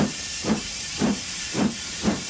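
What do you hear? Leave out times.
Stanier Black 5 4-6-0 steam locomotive No. 45428 working hard, heard close up from the first carriage.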